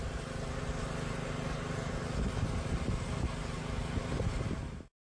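Small engine running steadily, with a few dull knocks in the second half. The sound cuts off abruptly near the end.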